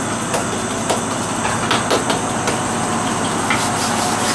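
A handful of soft taps and scrapes as a crushed chocolate-digestive biscuit base is pressed flat into a silicone baking tray. The clearest taps come about two seconds in, over a steady background hiss.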